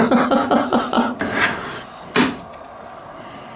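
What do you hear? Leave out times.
Stainless-steel lid-holder racks rattling and clinking as they are lifted out of a sous-vide water bath.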